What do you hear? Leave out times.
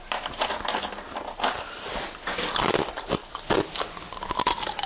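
Biting and crunching on brittle icy flakes: a steady run of sharp, crackling crunches.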